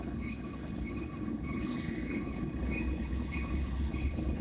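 CN diesel locomotive moving slowly at close range, its engine throb growing louder as it comes up, with a high ringing tone repeating about twice a second.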